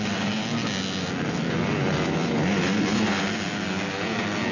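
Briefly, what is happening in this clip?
Several small-capacity dirt bike engines racing, revving up and down with overlapping rising and falling pitch as the bikes pass.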